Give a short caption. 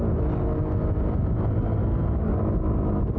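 Harley-Davidson Sportster S's Revolution Max 1250 V-twin on its stock exhaust, running under way.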